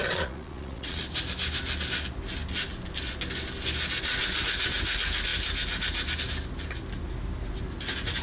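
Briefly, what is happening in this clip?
Soft-bristle brush scrubbing metal safety-razor parts in soapy water: faint bristle-scrubbing strokes in short bouts.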